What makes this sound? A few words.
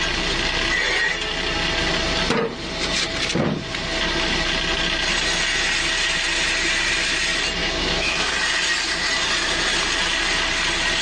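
brake lathe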